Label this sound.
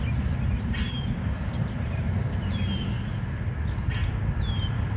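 bird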